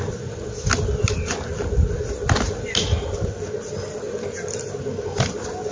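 Plastic clicks and snaps of a Jane Rider pram carrycot's hood and frame fittings being handled and clipped into place: about five sharp clicks, the loudest a little past two and a half seconds in.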